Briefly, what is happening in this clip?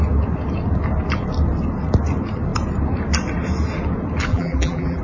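A person slurping and chewing thick noodles in spicy broth: wet mouth clicks and smacks over a steady low hum.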